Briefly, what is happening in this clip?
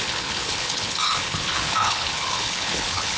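Oil sizzling steadily in a wok over high heat as pre-fried okra pieces are tipped into onion-tomato masala and stirred with a spatula.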